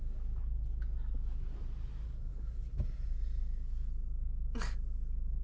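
Steady low rumble of a car heard from inside the cabin, with one short sharp noise about four and a half seconds in.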